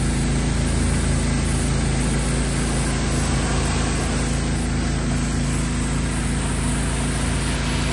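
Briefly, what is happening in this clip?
Pressure washer running steadily: a constant motor hum under the hiss of the water jet rinsing foam off car paint.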